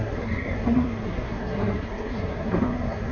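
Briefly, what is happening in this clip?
Edinburgh CAF Urbos 3 tram running along ballasted track, heard from inside the driver's cab: a steady rumble of wheels on rail with faint scattered clicks.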